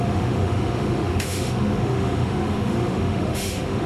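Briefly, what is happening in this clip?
Steady mechanical hum, like a running fan or motor.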